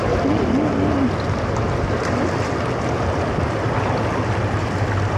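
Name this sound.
motor hum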